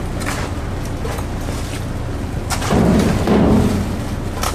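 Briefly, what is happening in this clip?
Building-site work sounds.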